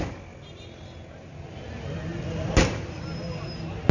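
Firecrackers going off: two sharp bangs, one just after the start and a louder one near three seconds in, over a low engine hum and crowd noise.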